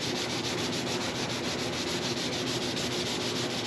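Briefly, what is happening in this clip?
Hand sanding with a sanding block and 320-grit paper on the primer and body-filler spots of a steel car trunk lid.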